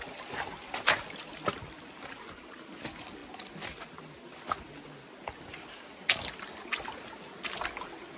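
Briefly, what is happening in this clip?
Someone walking through forest undergrowth: footsteps and the rustle of dry leaves and brush against the body, with irregular sharp cracks and knocks.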